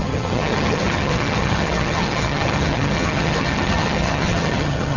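Passenger express train running, heard from inside a coach: a steady rush and rumble of wheels on rail that gets louder about half a second in.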